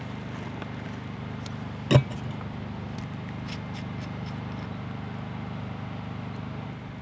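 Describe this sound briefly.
Jetboil canister stove burner running steadily.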